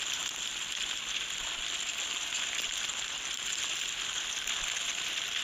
Anthill at the shore side of the rapids Husån. Recorded with piezo transducer at the World Listening Day, 18th july 2010.
Sweden, July 2010